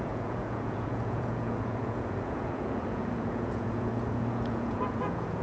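A vehicle's motor runs with a steady low hum over a background rumble. Its held tone moves to a higher pitch about halfway through and drops somewhat near the end.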